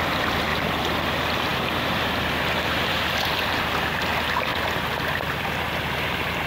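Small sea waves lapping and washing over a rocky shore, a steady watery wash with a few faint ticks of trickling water about halfway through, over a low steady hum.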